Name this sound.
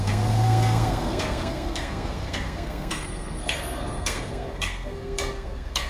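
truck engine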